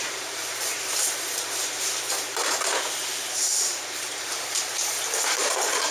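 Long aluminium LED heat sink being handled and lifted out of its cardboard box, with rustling and sharp knocks of metal against cardboard: two knocks about halfway through and a cluster more near the end.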